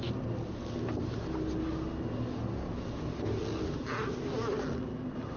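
Iveco truck's diesel engine running at low revs, a steady low drone heard inside the cab, as the truck is moved back a short way.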